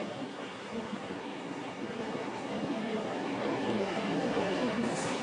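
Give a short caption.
Class 390 Pendolino electric train pulling out of the platform.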